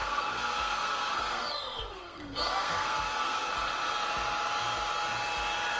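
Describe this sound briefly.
Eufy HomeVac S11 Reach cordless stick vacuum running with its motorized brush head attached.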